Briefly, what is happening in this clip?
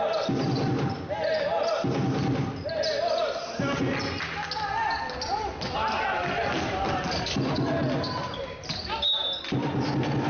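Basketball game on a wooden court: a basketball bouncing amid crowd voices.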